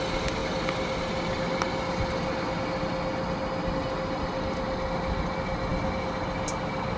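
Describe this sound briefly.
Steady mechanical hum with a constant mid-pitched whine.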